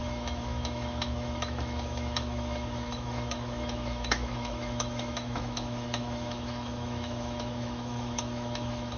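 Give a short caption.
Electric stand mixer running steadily at a lowish speed, its dough hook kneading a stiff, still-dry bread dough in a steel bowl.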